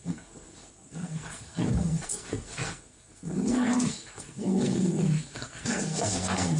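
A golden retriever puppy and a Jack Russell cross growling at each other in play as they wrestle, in several growly bursts, the loudest about three and a half seconds in.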